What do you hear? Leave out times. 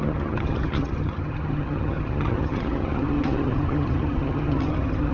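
Wind buffeting the microphone over the rolling noise of a bicycle on a paved bike path, with a faint hum that slowly rises and falls in pitch.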